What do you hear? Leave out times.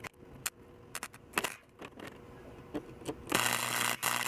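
Steel rods clinking and knocking on a steel table as they are set in place.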